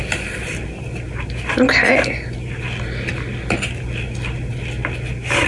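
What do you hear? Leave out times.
A spoon stirring thick, dough-like homemade slime in a glass bowl.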